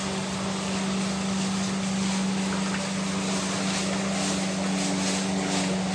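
A steady mechanical hum holding one constant pitch, over a faint even hiss.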